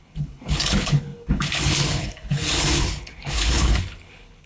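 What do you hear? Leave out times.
Hand-cranked cast-iron meat grinder being taken apart while clogged with crushed water-bead (Orbeez) gel. Its metal parts scrape and clink, and the wet gel squelches, in several bursts as the mush and the front plate are worked loose.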